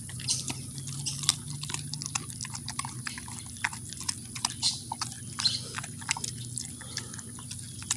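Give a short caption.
An old German Shepherd chewing raw rabbit meat and bone, with irregular crunches and clicks from her teeth, slow and uneven. A faint steady low hum runs underneath.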